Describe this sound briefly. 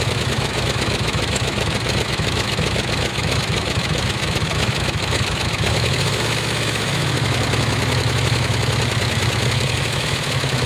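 Ford 4.6-litre single-overhead-cam V8 with a Decuir desmodromic springless valvetrain running steadily on a stand, its valve covers off and the cams and rockers exposed.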